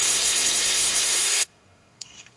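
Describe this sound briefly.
Metal lathe cutting a metal bushing.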